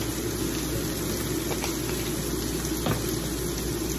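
Steak sizzling steadily as it fries in a pan, with two brief clicks about two and three seconds in.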